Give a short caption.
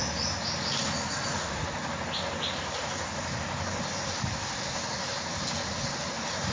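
A bird chirping.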